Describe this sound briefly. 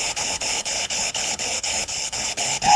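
Spirit box sweeping through radio stations: steady, choppy static hiss.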